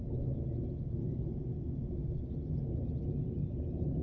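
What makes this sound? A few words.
boat motor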